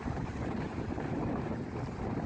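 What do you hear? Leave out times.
Strong sea wind buffeting the microphone, rising and falling in gusts, over choppy waves washing around a small open wooden boat.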